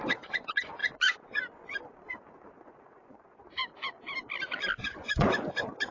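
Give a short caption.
White-tailed eagle calling close to the microphone.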